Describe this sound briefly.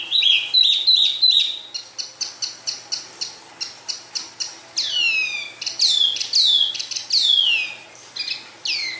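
Caged wambi songbird singing non-stop, a rapid run of varied whistled notes, trills and downward-slurred phrases with only brief pauses.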